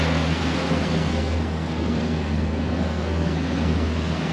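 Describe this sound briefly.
Boston Whaler's outboard engines running steadily, a low hum under a wash of water and wind noise.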